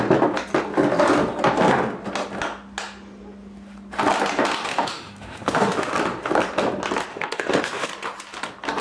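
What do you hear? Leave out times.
A dog chewing and crushing an empty plastic bottle.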